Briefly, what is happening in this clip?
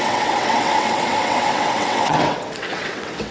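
Refrigerator-door water dispenser running water into a plastic water bottle, a steady rush of water.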